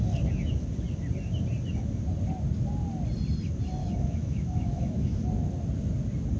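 Partridge (teetar) calling: a string of short rising-and-falling notes, about one a second, with a few faint higher chirps, over a steady low rumble.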